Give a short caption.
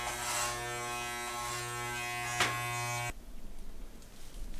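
Corded electric hair clippers running with a steady buzz as they cut hair, with a few short brighter swishes as the blade goes through it.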